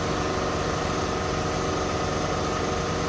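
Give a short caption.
Two Ingersoll Rand piston air compressors running together, their pumps building pressure in the tanks.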